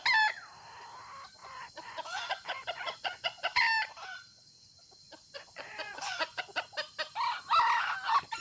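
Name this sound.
chicken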